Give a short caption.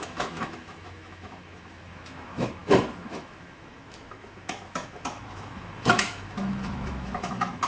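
Scattered clicks and knocks as a small sheet-metal box and a screwdriver are handled while a lock is fitted to the box's front panel. There are about five sharper knocks.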